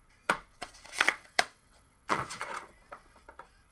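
Clear plastic card case set down and handled on a wooden tabletop: an irregular string of sharp knocks and clicks, loudest just over a second in and again about two and a half seconds in.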